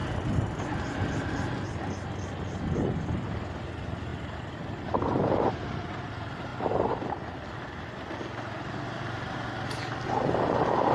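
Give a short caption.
Motor vehicle running along a rough road, heard from on board: a steady engine hum and road noise.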